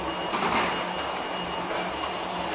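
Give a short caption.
Hot ring rolling machine running as it rolls a red-hot steel ring between rotating rolls.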